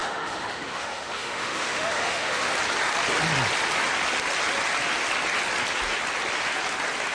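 Theatre audience applauding and laughing after a comedy punchline, a dense steady clapping.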